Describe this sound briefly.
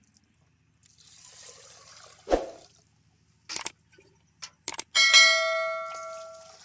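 Water poured over rice and dal in an aluminium pot as they are washed, with several sharp knocks of the metal pot.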